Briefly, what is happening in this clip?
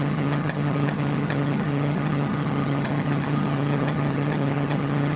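Pickup truck engine idling steadily, with scattered crackling ticks from a red-hot steel anvil being quenched in river water to harden it.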